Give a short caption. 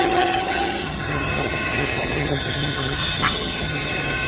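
Radio-controlled scale rock crawler's electric motor and gears whining as it climbs rock.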